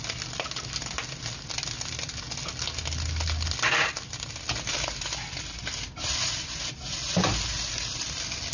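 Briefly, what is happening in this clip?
Rice sizzling as it fries in a nonstick wok, with a spatula scraping and turning it over and over.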